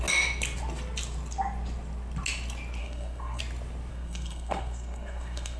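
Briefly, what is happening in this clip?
Metal spoon clinking and scraping against a plate of rice.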